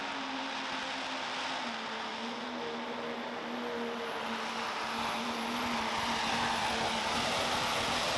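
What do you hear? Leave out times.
A pulling tractor's engine runs at full power as it drags the weight sled.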